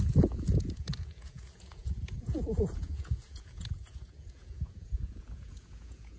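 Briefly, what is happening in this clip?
Small pebbles and gravel clicking and grating against each other as fingers dig and sort through stony soil, irregular sharp clicks over a low rumble.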